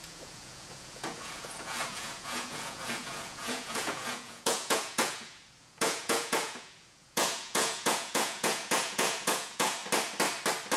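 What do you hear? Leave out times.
Hand tools working a dented aluminium fender panel.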